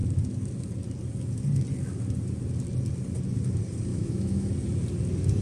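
Steady low drone of a car driving on a wet road, heard from inside the cabin: engine and tyre noise with a light hiss of rain.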